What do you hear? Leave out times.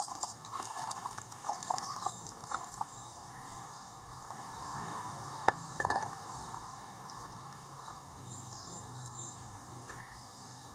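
Hands washing small shallots in water in a clay pot.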